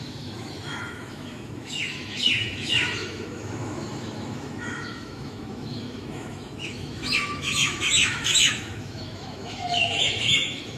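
Birds chirping in three short bouts of quick, high calls, with faint background between them.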